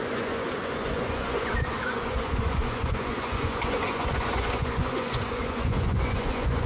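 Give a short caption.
A swarm of honeybees buzzing in a steady, even drone, with a few short knocks and low handling rumbles over it.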